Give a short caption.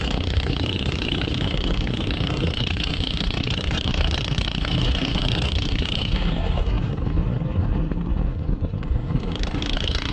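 Small vintage-style open-wheel race car's engine running hard, heard from the cockpit with wind rushing over the microphone.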